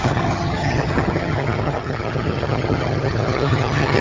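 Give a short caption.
Engine of a Kubota combine harvester running steadily as it cuts rice, a low drone.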